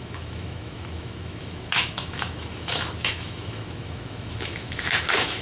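Plastic wrapping crinkling in a few short rustles as a large bath bomb is unwrapped by hand, with a cluster of crinkles about one and a half seconds in and two louder ones near the end.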